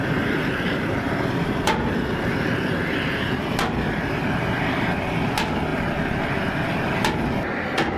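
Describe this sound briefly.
Propane torch burning steadily against a steel keel plate.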